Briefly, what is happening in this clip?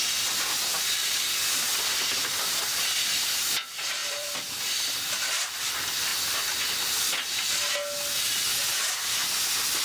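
Steam locomotive NM25 on the move, heard from beside its boiler.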